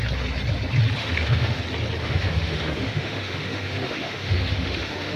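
Steady bubbling and splashing of water at a koi pond's surface, stirred by air stones fed by a Jebo P30 electric aerator pump, with irregular low rumbles now and then.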